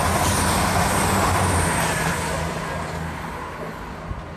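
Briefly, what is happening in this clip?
EMR Class 222 Meridian diesel-electric multiple unit passing through the station at speed.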